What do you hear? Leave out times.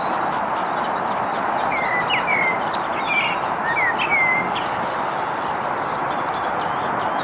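Small birds chirping in short twittering bursts, several times over, against a steady rushing noise.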